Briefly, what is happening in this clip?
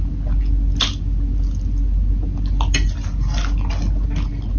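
Close-miked chewing and wet mouth sounds of someone eating soft cake with a fork, with a few sharp clicks scattered through, over a low steady hum.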